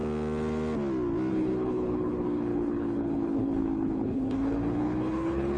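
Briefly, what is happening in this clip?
Suzuki SV650S 645 cc V-twin engine under way.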